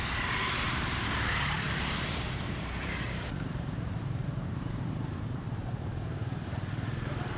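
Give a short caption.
Wind buffeting the microphone over motorbike traffic passing on the bridge alongside.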